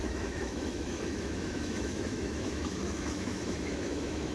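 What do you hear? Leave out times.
Freight cars of a mixed freight train rolling past close by: a steady, loud rumble of steel wheels on the rails.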